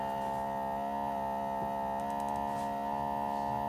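Nebulizing diffuser's replacement 12 V micro air pump running with a steady electric hum, pushing plenty of air through the nebulizer.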